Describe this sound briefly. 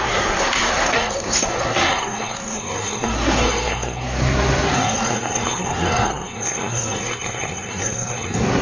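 Road traffic heard while riding along a city street.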